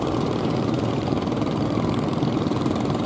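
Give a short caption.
Fishing boat engine running steadily.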